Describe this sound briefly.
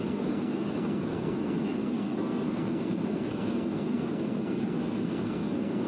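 Airliner cabin noise heard from a window seat during landing.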